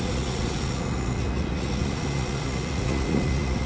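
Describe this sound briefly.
R68A subway train pulling out of the station and running away down the track.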